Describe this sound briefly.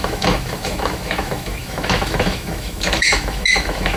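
Irregular metal clicks and knocks from parts of a homemade lathe being handled and adjusted at the tailstock while the motor is stopped.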